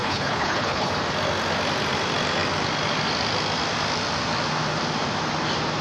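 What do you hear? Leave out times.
Steady outdoor background noise: a constant hiss with a low rumble underneath.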